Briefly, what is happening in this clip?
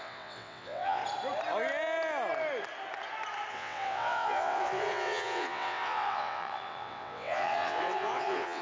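Basketball game sounds in an echoing gym.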